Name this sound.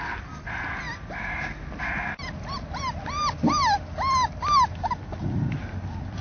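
puppy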